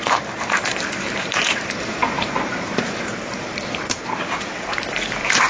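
Kitchen knife cutting through a lionfish's fin spines on a cutting board: a series of sharp, irregular crunches and clicks, loudest about a third of half a second in and again near the end.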